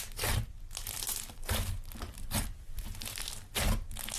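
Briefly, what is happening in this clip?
Fingers poking, squeezing and pressing slime, giving a sticky crackling and popping of trapped air in irregular bursts. In the later part, slime packed with foam beads is pressed in a plastic tub, crackling and crunching.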